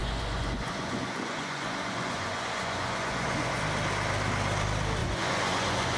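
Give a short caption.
Car-hauler truck's diesel engine idling steadily with a low hum, its tone shifting a few times.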